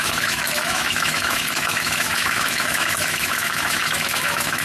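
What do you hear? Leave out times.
Chicken pieces shallow-frying in hot oil in a wok: a steady sizzle with dense, fine crackling.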